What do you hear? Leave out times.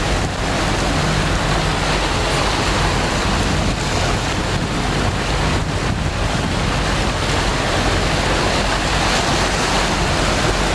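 Small sea waves washing and breaking over shoreline rocks in steady surf, with wind rumbling on the microphone.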